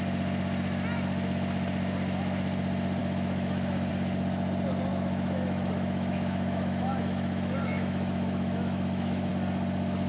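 A steady, unbroken low mechanical hum, with faint voices in the background.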